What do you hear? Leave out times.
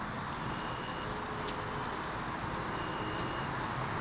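Steady, unbroken high-pitched trilling of insects in the woods, over a constant broad background hiss.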